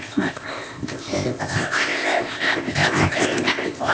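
French bulldog breathing hard as it wrestles and tugs at a toy, with faint irregular scuffling of bodies and clothes on carpet.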